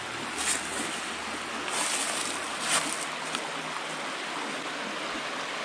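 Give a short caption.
Small creek rushing over shallow sandy riffles, a steady hiss of running water.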